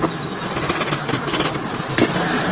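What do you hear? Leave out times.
Hand saw rasping through a thin wooden panel in back-and-forth strokes.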